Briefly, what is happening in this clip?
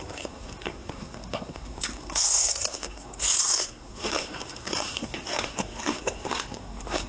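A person chewing a mouthful of food close to the microphone: many small mouth clicks all through.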